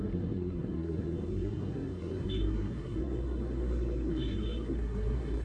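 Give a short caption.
Motorcycle ride audio.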